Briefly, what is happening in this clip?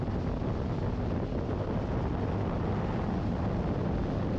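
Heavy wind buffeting on the microphone of a GoPro riding on a moving police motorcycle, with the vehicle and road noise underneath.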